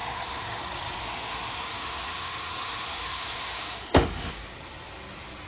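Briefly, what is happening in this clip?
2018 Ford Mustang EcoBoost's 2.3-litre turbocharged four-cylinder idling steadily.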